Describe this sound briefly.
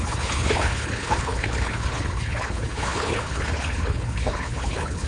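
Small waves washing on a shore, a steady irregular wash over a low rumble.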